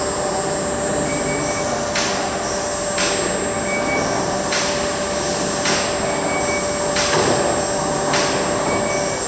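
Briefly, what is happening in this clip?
Automated greenhouse bench system running.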